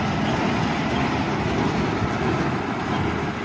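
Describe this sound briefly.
John Deere 6215R tractor's six-cylinder diesel running under load while pulling a John Deere 1433 square baler, with the baler working.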